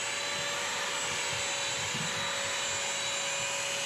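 BISSELL CrossWave wet/dry vacuum running steadily while it is pushed across wet tile: an even rushing suction noise with a constant hum-like tone.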